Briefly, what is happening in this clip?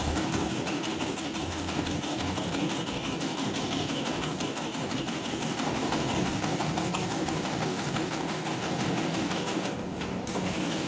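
Meixin 2-axis broom tufting machine running, its tufting head punching tufts of green plastic bristle into a broom block in a rapid, steady clatter.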